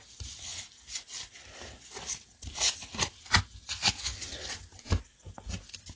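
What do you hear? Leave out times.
Cardboard baseball cards being handled: an irregular run of soft scrapes as the cards slide against one another in the hand, with a few sharper taps as they are set down on a table mat.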